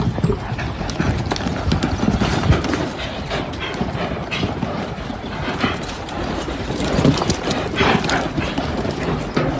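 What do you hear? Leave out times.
Hoofbeats of a horse loping and turning on soft arena dirt: an irregular run of dull thuds.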